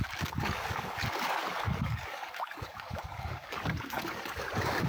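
Wind buffeting the microphone in irregular gusts, with water sloshing and gurgling against the hull of a wooden outrigger fishing boat at sea.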